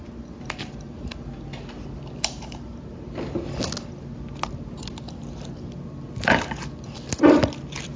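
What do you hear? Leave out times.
Slime being played with by hand.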